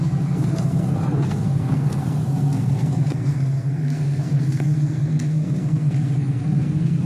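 Motorized watercraft engines running with a steady, loud low drone.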